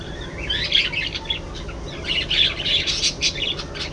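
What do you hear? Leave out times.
A flock of budgerigars chirping and chattering: rapid runs of short high chirps that come in busier, louder patches several times over.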